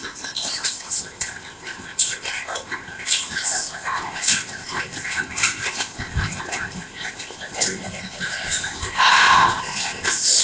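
Close-miked chewing with scattered wet mouth clicks. About nine and a half seconds in comes a louder, rough tearing sound as a piece of tawa naan is torn off by hand.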